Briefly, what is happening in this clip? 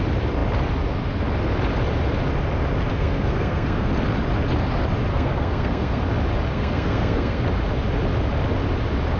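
Steady wind rumble on an action camera's microphone while riding a motorcycle at road speed, with the motorcycle's engine and tyre noise underneath.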